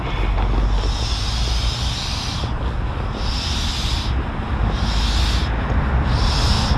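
Air hissing out of the valve of an inflatable camping pillow as it is squeezed flat, in repeated pulses of a second or less, one for each squeeze.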